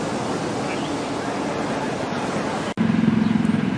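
Outdoor golf-course background with spectators: an even, wordless hiss of crowd and open air. About three seconds in it cuts off abruptly and gives way to a steady low hum.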